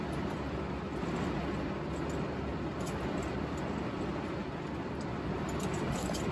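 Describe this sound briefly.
Steady road and engine noise from inside the cab of a diesel motorhome cruising on a motorway.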